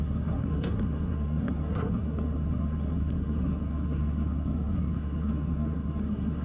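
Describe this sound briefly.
Engine of the FH77B howitzer's auxiliary power unit idling steadily.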